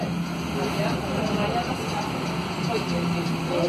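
Cabin sound inside a Mercedes-Benz OC500LE city bus moving in traffic: its OM936 six-cylinder diesel runs with a steady low hum, and passengers talk over it.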